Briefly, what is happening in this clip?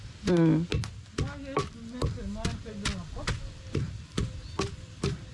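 Wooden pestle pounding oil-palm fruit pulp in a wooden mortar.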